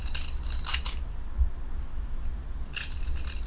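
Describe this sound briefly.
A hook knife carving out the bowl of a wooden spoon.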